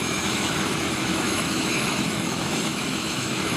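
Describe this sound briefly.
1994 Eurocopter BK-117 twin-turbine helicopter running on the ground with its rotors turning: a steady turbine whine with several high tones over a constant lower hum.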